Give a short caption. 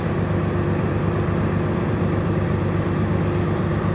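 Heavy diesel engine idling steadily.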